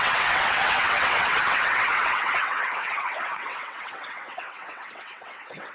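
Audience applauding, loud at first and then dying away steadily over the last few seconds.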